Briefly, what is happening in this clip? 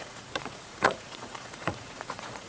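Steady rain hiss with scattered sharp drop-like clicks.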